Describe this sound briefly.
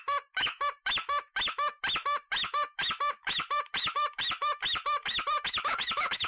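Old Teenage Mutant Ninja Turtles toy bike horn honked over and over in quick short blasts.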